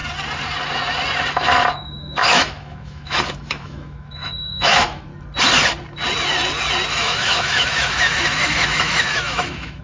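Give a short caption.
Cordless drill with a 31/64-inch bit cutting out the stripped threads of an aluminium oil pan's drain hole. It goes in several runs.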